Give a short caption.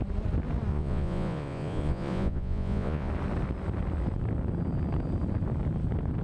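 DJI Phantom quadcopter's electric motors and propellers buzzing, heard through the on-board camera. The pitch dips and climbs back again and again as the motors change speed to steer, over a thin steady high whine.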